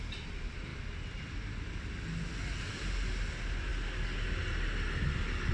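Alexander Dennis Enviro400 double-decker bus driving past close by, its engine and tyre noise growing louder about halfway through as it passes and pulls away.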